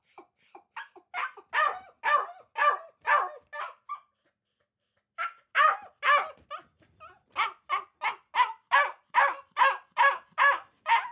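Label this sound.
dog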